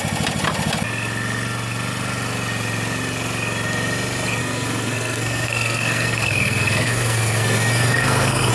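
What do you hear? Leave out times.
Four-wheeler (ATV) engine running under load as it drives out of a ditch carrying a deer.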